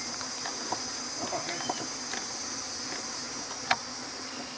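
Insects trilling in a steady, high-pitched chorus, with a few faint clicks, the sharpest about three and a half seconds in.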